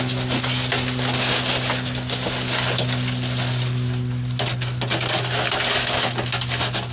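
Thin rolled sheet-metal stove pipe being handled, with a spark arrestor worked into one end: irregular crinkling, tinny rattles and rustles, over a steady low hum.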